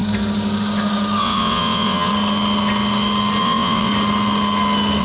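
MaxxAir 7500K roof vent fan running: a steady low hum with a higher motor whine that sets in about a second in and drops away near the end.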